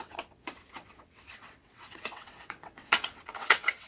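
A small cardboard box being handled and opened by hand: light rustling, scratching and clicking, with two louder crackles near the end.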